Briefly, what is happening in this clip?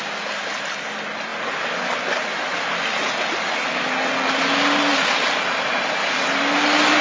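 SUV engine revving up and down in three surges as the vehicle churns through deep mud and water, over a steady wash of tyre and slurry noise.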